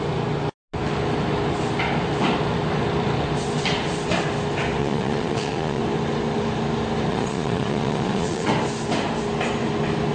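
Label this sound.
air conditioner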